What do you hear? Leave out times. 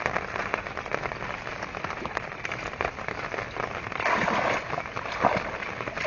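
Hands stirring and splashing in shallow muddy water while feeling for catfish: a steady sloshing and trickling.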